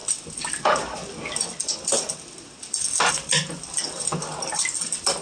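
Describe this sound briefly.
Irregular small pops, clicks and knocks from pots on an electric stovetop: a wooden spoon stirring soup in an enamel pot, and water in a steel pot close to a rolling boil.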